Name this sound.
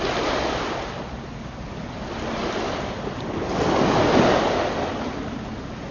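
waves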